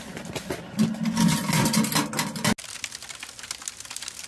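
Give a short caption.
Wood fire crackling inside a small metal tent stove, with scattered sharp pops and snaps.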